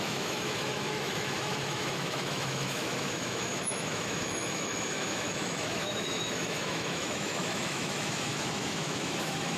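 Busy city street traffic: a New York City Transit bus and a shuttle minibus running at a bus stop while cars pass, making a steady engine and tyre noise. A faint high whine sits over it, and there is one short knock about three and a half seconds in.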